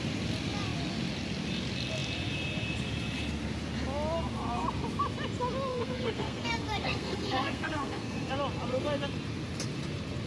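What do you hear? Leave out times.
A steady low rumble throughout.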